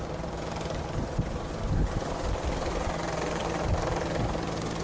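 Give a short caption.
Helicopter flying overhead, its engine and rotor droning steadily.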